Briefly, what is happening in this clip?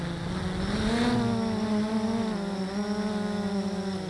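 Blade 350 QX quadcopter's four brushless motors and propellers whining loudly, the pitch stepping up and down with the throttle.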